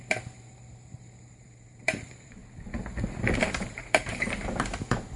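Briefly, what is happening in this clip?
A cat pawing and scratching at the edge of a sliding closet door, the door knocking and rattling in its frame: a few separate taps.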